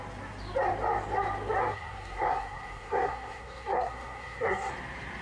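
A dog barking repeatedly: about ten short barks, quicker in a cluster near the start, then about one every three-quarters of a second.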